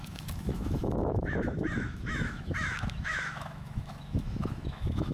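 A bird calling five times in quick succession, about two calls a second, over the dull thuds of a horse cantering on arena dirt and a low rumble of wind.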